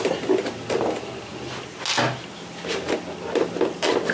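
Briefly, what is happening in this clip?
A plastic-cased Eaton Powerware 5110 UPS being handled and turned onto its side, propped on a hard zip case: a few scattered knocks, bumps and scrapes of the casing.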